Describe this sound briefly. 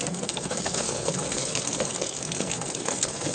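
Heavy rain pouring down onto a street and pavement, a dense steady hiss with scattered spattering drops.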